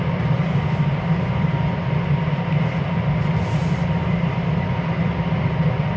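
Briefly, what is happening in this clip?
Steady low background hum with a faint high whine running throughout.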